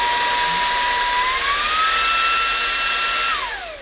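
Easine by ILIFE M50 cordless handheld vacuum running with a steady whine on its low power setting. About one and a half seconds in it is switched to the higher power setting and the whine steps up in pitch. Near the end it is switched off and the motor winds down.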